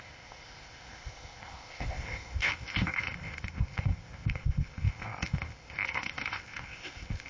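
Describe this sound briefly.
Water noise on an action camera in and out of the water: irregular muffled knocks and sloshing against the housing.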